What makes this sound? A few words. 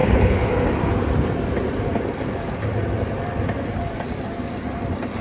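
wind noise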